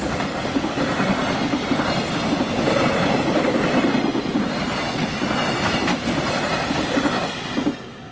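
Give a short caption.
Long JR Freight container train passing at speed over a level crossing: a dense rumble of steel wheels on rail with rhythmic clickety-clack over the rail joints.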